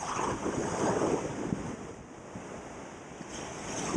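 Ocean surf: a wave breaks and washes up the beach, swelling about a quarter second in and fading over the next couple of seconds, then another wash rises near the end.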